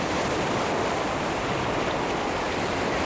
Shimen, New Taipei City - The sound of the waves
桃園縣 (Taoyuan County), 中華民國